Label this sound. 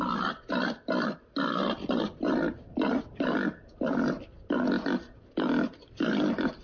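babirusa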